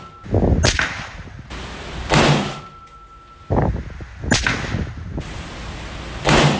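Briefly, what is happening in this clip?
A long series of rifle shots heard from the target end of a 100-yard range.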